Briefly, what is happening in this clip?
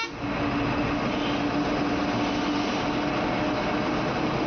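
Bus engine and road noise from inside the driver's cab, a steady drone.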